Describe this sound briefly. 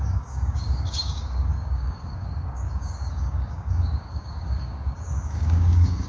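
Tits chirping.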